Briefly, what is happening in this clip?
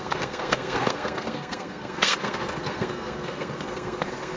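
Plastic dashboard trim and headlight fittings being pried and pulled off a light truck by hand: irregular clicks, snaps and scraping, with several sharper cracks along the way. A faint steady hum runs underneath.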